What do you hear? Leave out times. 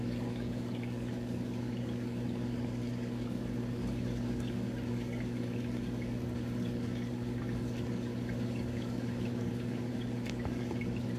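Aquarium pump running with a steady electric hum over water trickling and pouring, with scattered faint ticks.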